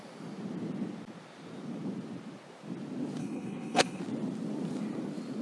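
Wind buffeting the microphone, then a single sharp crack about four seconds in: a pitching wedge striking a golf ball out of long rough grass.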